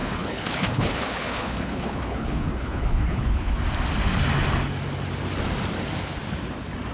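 Ocean waves and wind noise on the microphone: a steady rushing hiss that grows brighter from about half a second in and eases off about four and a half seconds in.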